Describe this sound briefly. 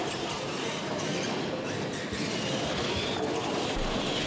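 Electric RC monster trucks racing on a dirt track: a steady whirring and clattering from their motors and gear drives.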